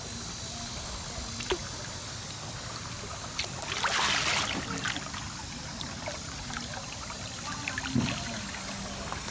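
Creek water trickling and rippling around a kayak, with a short burst of splashing about three and a half seconds in and a couple of light knocks.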